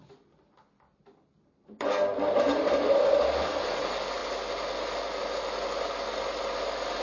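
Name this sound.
bench grinder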